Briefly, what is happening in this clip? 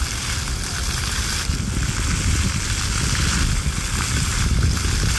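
Fountain jets spraying and water splashing down in a steady hiss, with a fluctuating low rumble underneath.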